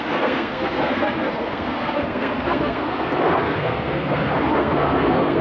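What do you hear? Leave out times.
Jet engine noise from a pair of fighter jets flying overhead.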